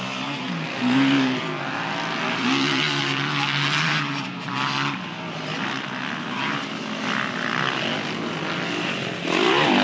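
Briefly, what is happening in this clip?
Several motocross dirt bikes riding a track, their engines revving up and down with the throttle.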